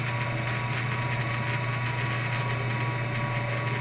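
Shoptask XMTC Gold lathe-mill combo running with its four-jaw chuck spinning. It gives a steady motor hum with a few faint steady higher tones.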